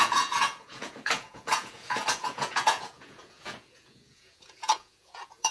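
Empty product packaging being handled and set down: a quick run of clicks and rustles for about four seconds, then a couple of single knocks near the end.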